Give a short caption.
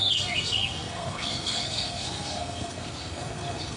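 Oriental magpie-robin singing.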